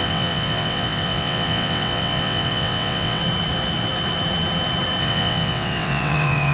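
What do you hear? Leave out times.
Cabin sound of a Tupolev Tu-134B's two rear-mounted Soloviev D-30 turbofans on final approach: a steady high whine over a low drone.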